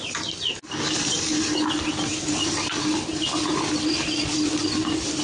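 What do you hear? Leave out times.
Birds chirping rapidly and continuously, short high falling chirps, over a steady low hum, with scattered rustling and chewing from cattle feeding on hay.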